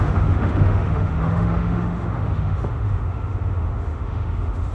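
A steady low engine rumble with wind buffeting the microphone. About a second in, a low hum rises over it for under two seconds.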